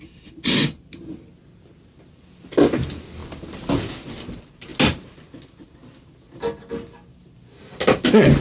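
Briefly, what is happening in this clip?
Airbrush blowing air and cleaner into an airbrush cleaning pot while being flushed out.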